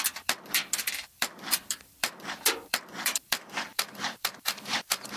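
.22 rifle firing a fast string of shots, about three to four sharp cracks a second.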